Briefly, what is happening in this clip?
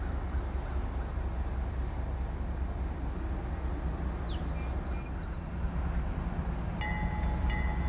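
Freight train hauled by GE Dash 8 locomotives, their 16-cylinder 7FDL-16 diesel engines running with a steady low rumble under the noise of the train.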